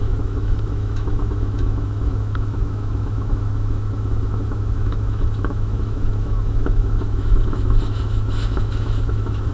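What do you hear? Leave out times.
Jeep engine running at a steady speed while driving, a low even hum with a few light clicks and rattles.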